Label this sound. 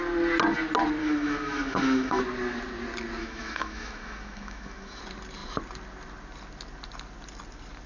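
toy ball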